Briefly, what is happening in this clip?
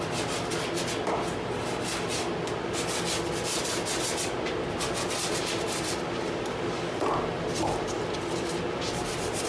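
Paintbrush bristles scraping and rubbing thick paint across a stretched canvas in irregular strokes, over a steady low hum.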